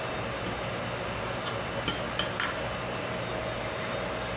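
Steady background hum with a faint constant tone, and a few light clinks of dishes about two seconds in.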